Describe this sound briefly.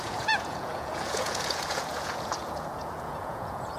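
Waterbirds calling.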